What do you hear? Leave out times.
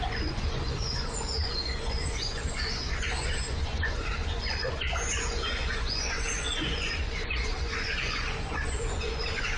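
Water churned by an electric narrowboat's propeller, gurgling and splashing in short chirp-like bursts, with a faint steady hum and low rumble beneath. The electric drive adds no engine noise.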